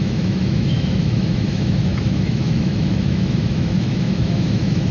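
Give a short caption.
Cabin noise inside an Airbus A321 taxiing on the ground: a steady low rumble and hum from the engines at taxi power and the cabin air, even in level throughout, with a few faint ticks from the cabin.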